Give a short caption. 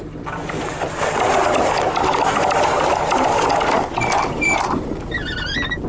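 A ketch's mizzen sail being unfurled out of its in-mast furler.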